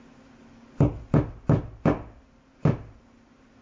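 Hammer tapping a small nail through an acoustic foam panel into the wall. Six sharp strikes start about a second in: four quick ones, about three a second, then two more with longer gaps between.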